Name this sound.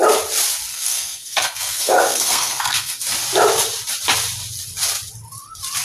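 rake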